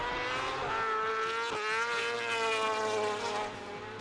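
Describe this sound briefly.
Racing superbike engines at high revs.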